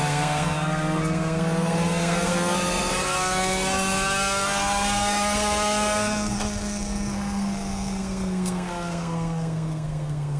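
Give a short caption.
Mazda Miata race car's four-cylinder engine at full throttle, heard from inside the stripped cockpit.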